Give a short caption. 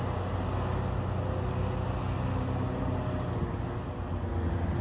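Hitachi Zaxis 670 excavator's diesel engine and hydraulics running steadily under load while it digs, with whine tones that shift as the arm works.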